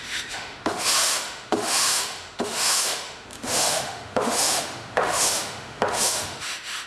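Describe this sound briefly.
Sandpaper rubbed back and forth by hand on a weathered wooden coffee-grinder part, in quick, even strokes.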